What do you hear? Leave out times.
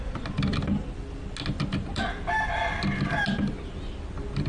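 A hand blade scraping and scratching at a copper trace on a circuit board in short, irregular strokes, cutting through the track.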